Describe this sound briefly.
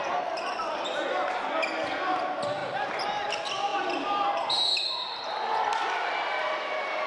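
Basketball game sound in a gymnasium: a steady wash of crowd and player voices, with a basketball bouncing on the hardwood and short, high sneaker squeaks scattered through it.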